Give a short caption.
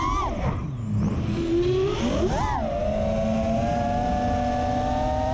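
FPV racing quadcopter's 2207 brushless motors spinning 5-inch tri-blade props, a buzzing whine whose pitch rises and falls with the throttle.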